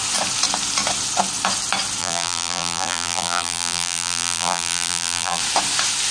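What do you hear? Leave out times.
Onion, garlic and tomato sizzling in oil in an aluminium frying pan while a metal slotted spoon stirs them, scraping and clinking against the pan.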